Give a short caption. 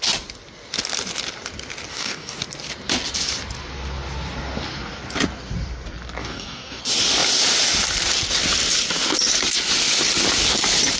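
Plastic bin bags rustling and crackling as a hand rummages through a bag of clothes and oddments, with scattered knocks and clicks from items being moved.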